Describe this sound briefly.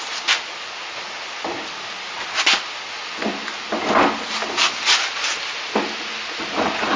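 Irregular metal clanks and clinks as the steel pin, bracket and bar of a tractor's 174 planter runner mounting are worked loose with hand tools.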